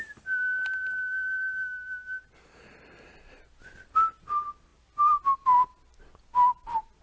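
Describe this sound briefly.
A person whistling a slow tune, with long held notes and quicker ones, and sharp clicks in among the notes.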